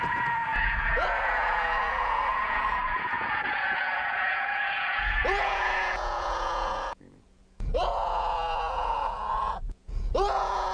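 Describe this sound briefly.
People screaming and yelling inside a car, in several short cut segments.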